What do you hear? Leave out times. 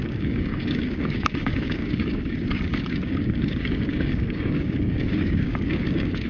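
Mountain bike riding fast down a rocky dirt trail: a steady low rumble of the tyres and wind on the helmet-camera microphone, with scattered small clicks and rattles from the bike.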